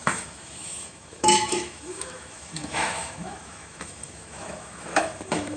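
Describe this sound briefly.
Steel plate and spatula knocking and scraping against a non-stick kadai as par-boiled rice is layered over fried chicken for biryani and spread out. There are a few sharp clinks.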